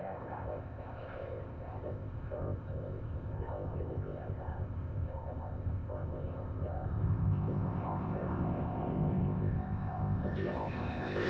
Unnamed Road, Derby, UK - British Motorcycle Grand Prix 2005 ... free practice two ...
British Motorcycle Grand Prix 2005 ... free practice two ... part one ... the 990cc era ... one point stereo mic to minidisk ...